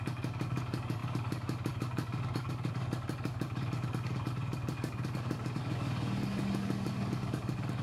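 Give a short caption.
Yamaha RX-King two-stroke single idling steadily through an Altech C20 aftermarket exhaust while its carburettor is set for everyday riding, a mixture neither too lean nor too rich.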